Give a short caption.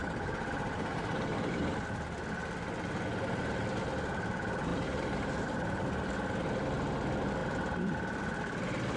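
Engine of a homemade articulated low-pressure-tyre all-terrain vehicle (karakat) running steadily under way, with a steady high whine above the engine note.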